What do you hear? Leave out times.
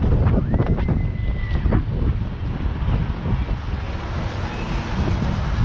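Wind buffeting the microphone of a camera carried on a spinning tall swing ride, a steady low rush throughout.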